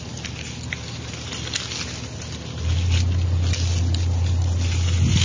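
Lemon tree leaves and branches rustling and brushing against the phone as the tree is handled for pruning, with scattered light clicks. Under it runs a steady low hum that gets louder about two and a half seconds in.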